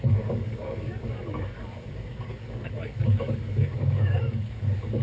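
Indistinct chatter of people standing nearby, over an uneven low rumble that swells and fades, with a louder bump near the start and another near the end.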